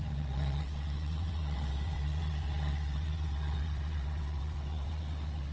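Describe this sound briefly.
Small crawler bulldozer's diesel engine running steadily as the machine pushes and spreads loose soil.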